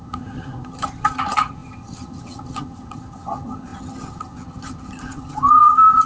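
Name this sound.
whistling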